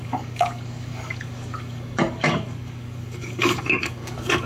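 A wooden spatula knocking and clinking against a stainless steel saucepan of rice and water, with light watery sounds, in a few short clusters. A steady low hum runs underneath.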